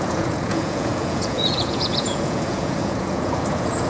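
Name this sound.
bird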